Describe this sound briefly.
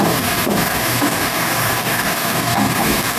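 Sliced opo (bottle gourd) strips sizzling in an aluminium pan as a wooden spatula stirs them, with about five sharp knocks of the spatula against the pan.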